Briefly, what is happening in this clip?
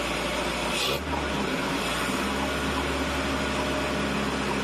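1981 UAZ 452's 2.5-litre four-cylinder petrol engine running on a freshly fitted SU carburettor, its throttle worked by hand at the carb.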